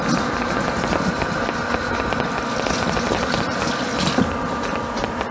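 Water running from a kitchen tap onto gloved hands rinsing in a stainless steel sink, with a few light knocks and clicks near the end.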